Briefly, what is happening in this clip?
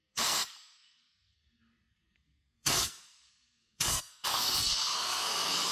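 Compressed-air blow gun fired into a plastic casting mold to force a cured epoxy blank out: four short hissing blasts.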